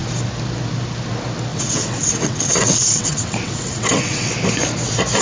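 Paper template being slid and rubbed flat onto a glue-stick-coated aluminum piece: soft scraping and rustling, with a few sharp clicks near the end.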